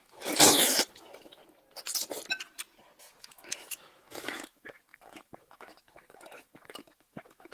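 Close-miked eating sounds: a loud slurp of noodles about half a second in, then quieter slurps, sips and chewing as broth is drunk straight from the bowl.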